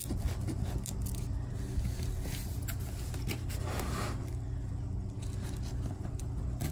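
Scraping, picking and light tearing at the tape of a taped-up package being worked open by hand, with scattered clicks and a sharp click near the end, over a low steady hum.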